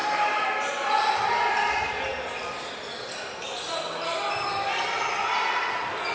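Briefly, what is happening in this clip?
Basketball being dribbled on a hardwood gym floor, with players' and spectators' voices echoing in a large hall.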